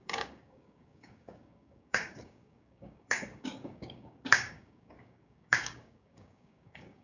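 Fingers snapping to a slow, steady beat: about six crisp snaps, a little over a second apart.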